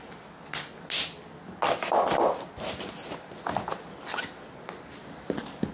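Markers and paper being handled: a series of sharp clicks and short scratchy rustles, the loudest cluster about one and a half seconds in, with lighter clicks after.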